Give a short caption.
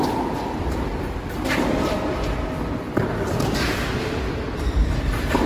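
Tennis ball struck by rackets in a singles rally.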